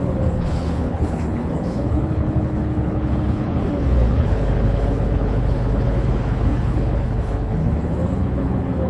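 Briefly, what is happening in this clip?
Mitsubishi Fuso LKG-MP37FKF city bus heard from inside the cabin while driving: a steady diesel engine and drivetrain drone.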